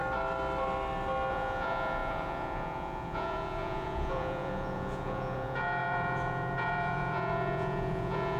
Vaise, Lyon, France - Cloches de l'église de l'Annonciation
Volées de cloches, place de Paris, dimanche à 11 heures, enregistrées de ma fenêtre